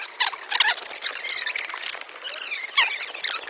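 Fast-forwarded recording of voices and surroundings, turned into rapid, high-pitched, chipmunk-like squeaky chatter with no low sound at all.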